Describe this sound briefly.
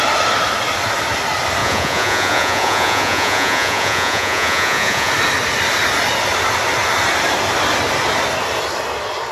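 Electric-hauled intermodal freight train passing close at speed.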